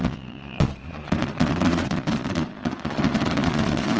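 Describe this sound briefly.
Fireworks display.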